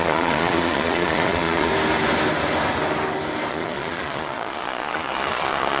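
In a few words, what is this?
train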